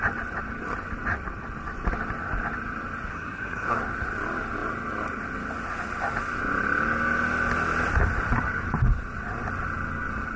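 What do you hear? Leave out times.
Quad bike (ATV) engine running while riding a rough dirt trail. The engine speeds up and eases off with the throttle, and scattered knocks and rattles come from the bumps.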